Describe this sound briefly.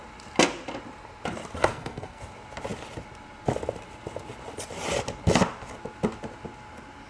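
A handheld radio and its cardboard box being handled on a desk: scattered knocks and taps, with rustling now and then as the radio goes back into its packaging in the box.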